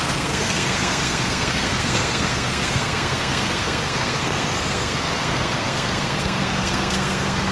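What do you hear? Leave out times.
Steady city road traffic: cars moving along a wet multi-lane street, with tyre hiss and a low steady engine hum.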